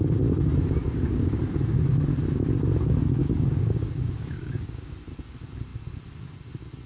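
Low rumble of the Atlas V rocket's first-stage RD-180 engine in powered flight, heard on the onboard camera feed. It fades steadily over the second half.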